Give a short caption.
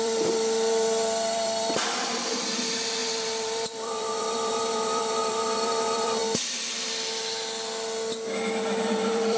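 Volumetric dosing filler running with a steady motor whine over a lower hum.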